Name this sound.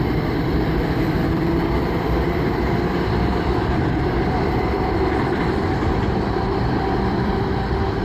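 train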